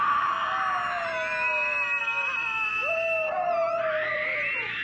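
A woman screaming in terror in a horror film soundtrack: long, high, held screams that slide in pitch, several in a row.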